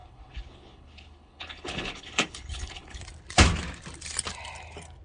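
A bunch of keys jangling and clicking at a door lock as a door is unlocked, with one loud knock about three and a half seconds in.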